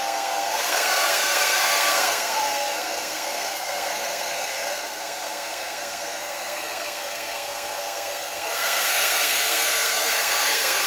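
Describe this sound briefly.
Hand-held hair dryer switched on, blowing steadily with a motor whine over a rushing airflow, used to blow poured paint across a canvas.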